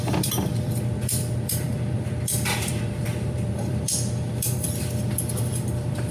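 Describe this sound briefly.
Kitchen clatter.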